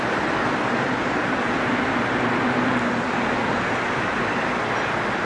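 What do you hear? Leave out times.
Steady roar of downtown city traffic heard from high above the streets.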